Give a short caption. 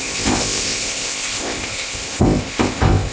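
Marinated chicken tikka pieces sizzling steadily as they deep-fry in oil on a large flat iron pan, with scattered knocks of a metal spatula on the pan.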